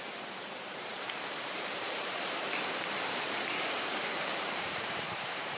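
Steady rushing of flowing creek water, an even hiss that grows a little louder about a second in.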